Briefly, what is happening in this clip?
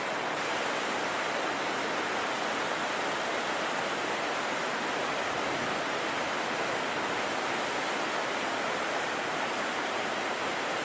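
Glacial meltwater river rushing along the foot of the glacier's ice face: a steady, even rush of water.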